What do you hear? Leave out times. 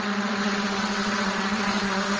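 DJI Mavic 2 quadcopter's motors and propellers whining, heard from on board at very close range.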